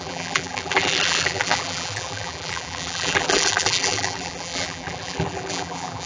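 Rustling and crunching of dry leaves and debris, with scattered small clicks and one sharp knock about three and a half seconds in.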